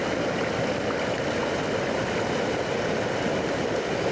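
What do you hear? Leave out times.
Barron Falls in full flood: a steady, heavy rush of floodwater pouring over rocks and down the gorge.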